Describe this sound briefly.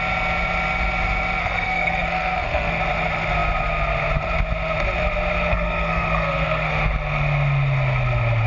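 Motorcycle riding along.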